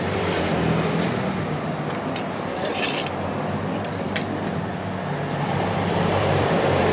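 Road traffic passing, a vehicle engine running steadily beneath a haze of road noise, with a few light clicks of a spoon against a soup bowl.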